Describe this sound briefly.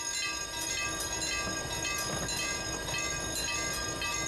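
Several railroad crossing warning bells ringing together in a steady, repeating rhythm, over the low rumble of a train passing the crossing.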